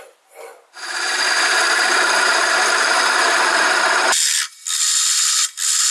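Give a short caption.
Hand-held turning tool cutting a spinning wooden blank on a wood lathe.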